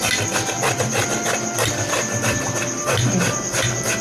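Irregular clicking and scraping of kitchen utensils and containers while food is being prepared.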